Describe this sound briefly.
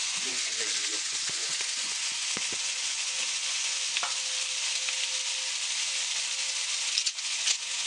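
Food sizzling steadily in a frying pan.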